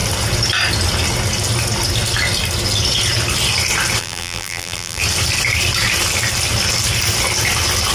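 Pieces of tuna frying in hot oil, a steady sizzle with scattered spitting crackles as each piece is laid into the pan.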